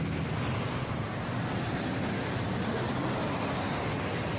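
Steady road traffic on a rain-wet street: cars passing, their engines and tyres on the wet pavement making a continuous noise.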